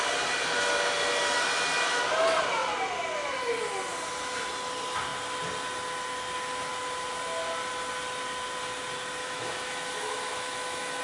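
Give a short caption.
Forklift hydraulic pump motor whining as the mast is worked.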